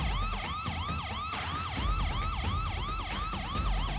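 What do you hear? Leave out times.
Fire engine siren in a fast yelp.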